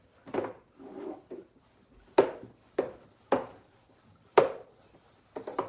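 A whiteboard eraser wiped across a dry-erase board in about eight short, uneven strokes, each sharp at the start and fading quickly.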